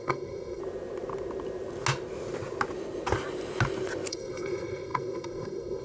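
Plastic spudger prying at the snap-fit seam of a plastic router case: a handful of sharp, irregular plastic clicks with some scraping, the loudest about one and a half seconds in, over a faint steady hum.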